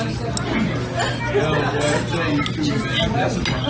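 Diner background chatter, with a fork and knife clinking against china plates three times, the sharpest clink near the end.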